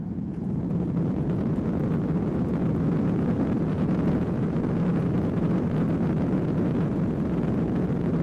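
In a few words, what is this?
jet engine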